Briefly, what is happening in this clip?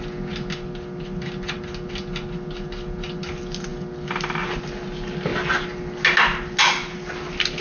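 Hand tools and steel parts clinking and knocking as a wrench is worked on a tractor's rear three-point hitch.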